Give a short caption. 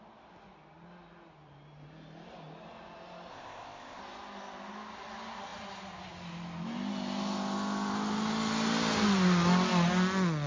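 Two rally cars driven hard on a gravel stage, one after the other, engines at high revs with gear changes.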